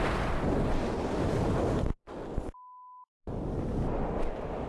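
Ocean surf breaking, with wind buffeting the microphone. About two seconds in the sound cuts out, and a short steady censor beep sounds alone for about half a second before the surf comes back.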